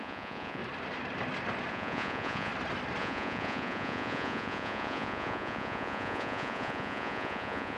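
Two British Rail Class 37 diesel locomotives running coupled as light engines past at close range, their English Electric V12 diesel engines running. The sound grows louder over the first second or two, then holds steady as the locomotives pass.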